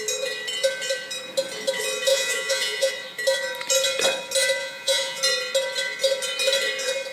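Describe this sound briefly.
Cowbells on several cows clanking and ringing irregularly as the cows move about and drink, several bells of different pitches at once.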